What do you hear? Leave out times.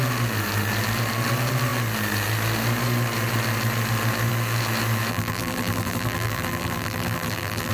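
Parrot AR.Drone 1.0 quadcopter's four electric motors and propellers whirring steadily in flight, heard from a camera mounted on the airframe. The pitch wavers up and down as the motors adjust thrust to hold and steer the drone.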